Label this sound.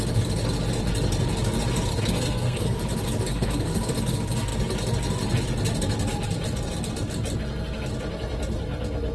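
hub motor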